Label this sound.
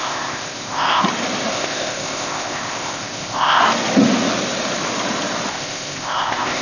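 rowing machine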